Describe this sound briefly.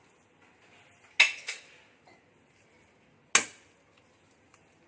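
Five eggs cracked one after another into a glass bowl.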